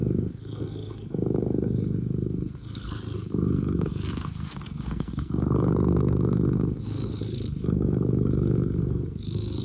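Domestic cat purring close to the microphone, in repeated low swells about one and a half to two seconds apart.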